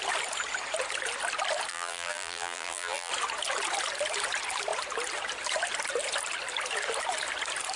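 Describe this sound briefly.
Water pouring from a spout into a koi pond: a steady splashing trickle made of many small droplet splashes on the water surface.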